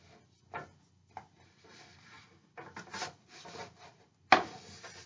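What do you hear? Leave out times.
Wooden panels of a model synagogue being handled and slid into place.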